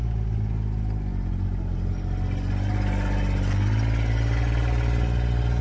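John Deere Gator utility vehicle's engine running steadily while driving over rough boggy ground, heard from inside the cab. The revs sag a little about a second in and climb again about four seconds in.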